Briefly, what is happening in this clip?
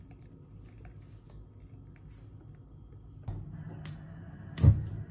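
Kitchen cooking sounds.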